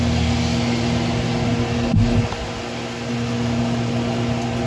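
Steady hum and low rumble over a lit gas stove burner, with one sharp thump about two seconds in as metal tongs turn a piece of silver clay on the wire mesh.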